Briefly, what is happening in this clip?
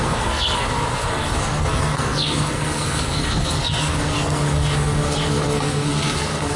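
Hoofbeats of a dressage horse working over sand arena footing, heard as irregular soft thuds.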